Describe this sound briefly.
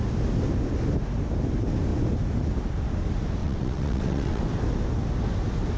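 Steady wind rush on a car-mounted microphone over the low, continuous rumble of tyres on the road as the car drives along at an even speed.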